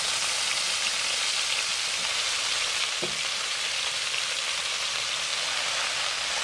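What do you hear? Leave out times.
Scattered clicks and knocks of kitchen utensils.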